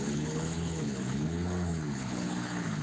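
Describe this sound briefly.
Hyundai i20 N Rally1 rally car's turbocharged four-cylinder engine idling steadily.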